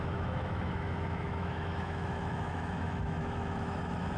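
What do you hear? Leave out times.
Kubota L6060 tractor's diesel engine running steadily as the tractor drives and works a rear-mounted snowblower.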